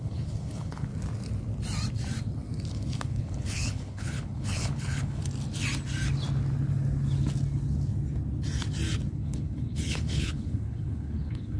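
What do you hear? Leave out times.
Hand pruning shears snipping and rustling through hazelnut sapling shoots, cutting away side shoots to leave a single trunk: irregular short clicks and rustles over a steady low hum.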